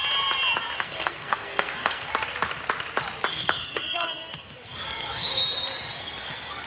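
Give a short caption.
Indoor volleyball rally: players and spectators calling out and cheering, with short high sneaker squeaks on the court floor and the sharp knocks of the ball being hit and bouncing.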